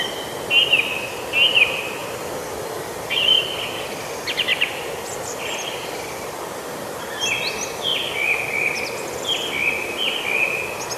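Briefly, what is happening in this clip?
Birds calling in short, high notes over a steady background hiss. A few scattered notes come early.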